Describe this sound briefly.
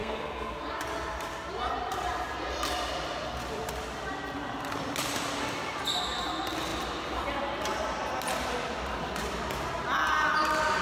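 Badminton play in an echoing indoor hall: a series of sharp, irregular racket strikes on the shuttlecock.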